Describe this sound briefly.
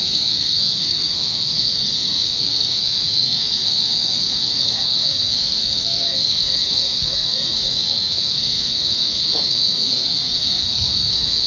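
Dusk insect chorus: a steady, unbroken high-pitched shrilling of many insects, with several layers at different pitches.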